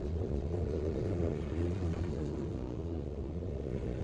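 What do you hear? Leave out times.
CSX freight train's steel rock hopper cars rolling past close by.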